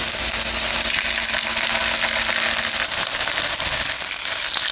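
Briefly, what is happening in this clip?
Vegetable patties of grated zucchini, potato, carrot and cheese sizzling as they shallow-fry in hot oil in a nonstick pan.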